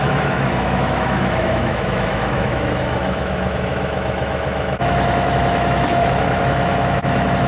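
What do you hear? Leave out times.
John Deere 2038R compact tractor's three-cylinder diesel engine running under backhoe work.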